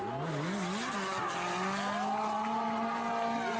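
Car engine revving hard while the car drifts sideways. The revs dip and bounce with quick throttle blips in the first second or so, then hold high and steady, over the hiss of sliding tyres.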